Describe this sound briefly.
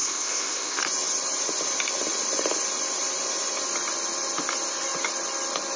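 Rolled egg omelette sizzling steadily in a nonstick frying pan, with a few light clicks of a metal spatula against the pan as it presses and shapes the roll.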